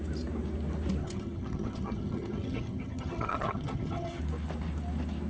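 Siberian husky panting, with one short, louder sound a little over halfway through.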